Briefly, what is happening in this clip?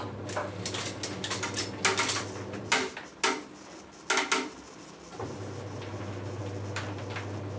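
Electric fan motor humming steadily.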